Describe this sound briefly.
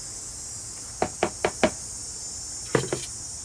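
Plastic gallon water jug knocking against the plastic tub and stone countertop as it is emptied and set down.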